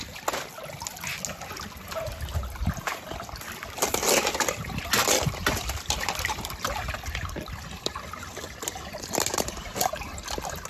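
Water sloshing and trickling, with a few sharp splashes about three and a half and four and a half seconds in and again near the end.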